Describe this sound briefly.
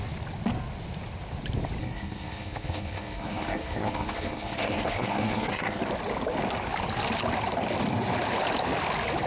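Open canoe moving on a fast-flowing river: water washing along the hull and paddle strokes, with wind buffeting the microphone and a few sharp knocks.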